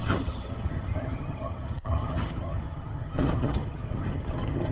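Spinning roller coaster car running along its steel track: a steady low rumble of the wheels, with sharp clacks and rattles from the car and track. The sound cuts out for an instant about two seconds in.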